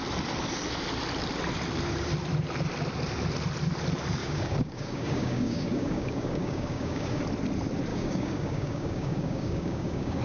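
Small boat under way: water rushing and splashing along the hull, with wind buffeting the microphone and a low steady hum beneath.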